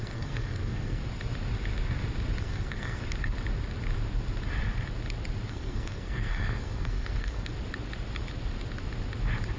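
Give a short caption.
Skis gliding over snow.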